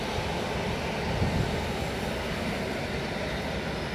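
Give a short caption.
Blue-and-yellow electric multiple unit running past the platform.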